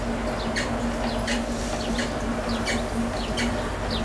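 Potter's wheel running with a steady low hum as a clay bowl spins under the potter's fingers. Over it a short high chirp repeats about every three-quarters of a second.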